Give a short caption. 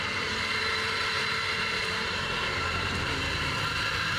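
Electric coffee grinder grinding espresso beans.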